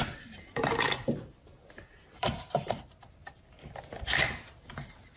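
A few short scrapes and clicks as the plastic protective face is pried off the jaw of a Bessey parallel clamp with a screwdriver, the loudest about four seconds in.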